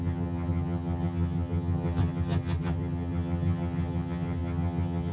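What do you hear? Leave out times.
Ford truck engine idling steadily, shortly after a cold start, with a low even hum.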